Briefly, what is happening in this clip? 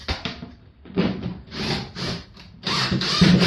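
Power drill driving a screw into the plywood transom in several short stop-start bursts, the last one longest and loudest.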